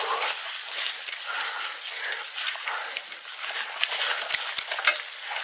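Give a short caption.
Mountain bike tyres rolling fast over a trail carpeted in dry fallen leaves.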